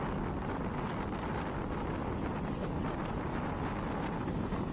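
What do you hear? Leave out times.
Passenger train coach running along the track: a steady rumble of wheels on rails with faint clatter.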